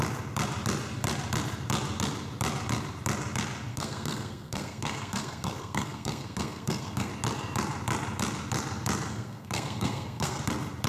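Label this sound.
basketball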